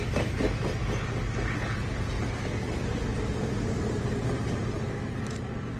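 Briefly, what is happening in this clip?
Diesel-hauled passenger train running by, EMD diesel locomotive engine droning steadily with the wheels clicking over rail joints.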